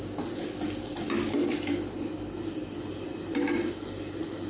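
A metal slotted spoon clinking and scraping against a frying pan as fried urad dal vadais are lifted out of the oil, in two short bursts of clatter, with a sharp click near the end.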